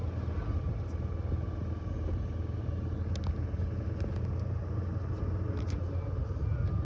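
Golf cart driving at a steady speed: a steady low rumble with a faint whine, and a few light clicks in the middle.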